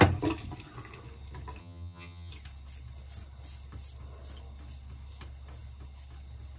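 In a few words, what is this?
water tap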